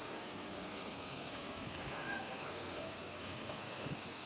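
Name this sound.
insects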